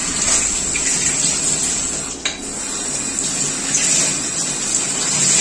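Kitchen tap water running steadily into a stainless steel sink while hands scrub the basin with a sponge. There is a brief break with a click about halfway.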